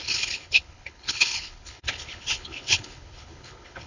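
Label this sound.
whittling knife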